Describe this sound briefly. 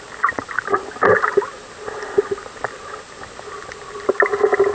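Muffled underwater noise picked up by a waterproof camcorder's built-in microphone: irregular crackling and knocks.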